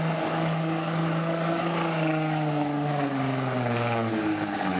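Dodge Ram's Cummins straight-six turbo-diesel at full throttle, hauling a pulling sled. Its note holds steady, then sags slowly as the load builds, and picks back up shortly before the end.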